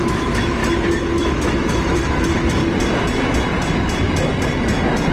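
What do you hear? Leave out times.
Long container freight train passing, its wagons and wheels running steadily along the rails.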